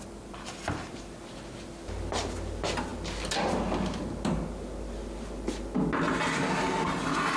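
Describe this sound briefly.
Kitchen handling sounds: scattered light knocks and clicks of utensils, dishes or containers being set down and moved.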